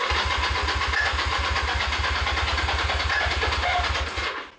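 Honda CB250 motorcycle engine being cranked over by its electric starter for about four seconds with the choke on, turning over evenly but not firing, then stopping. The bike's battery is dead, so it is cranking off a jump pack.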